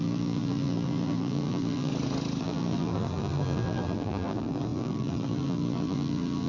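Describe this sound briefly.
Motorcycle engine running while the bike is ridden along a road. Its note rises and falls several times over a steady rush of road and wind noise.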